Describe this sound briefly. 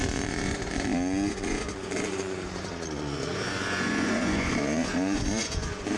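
Small two-stroke motorcycle and scooter engines idling, with the scooter revved hard again and again in quick rising whines as it is popped up into wheelies.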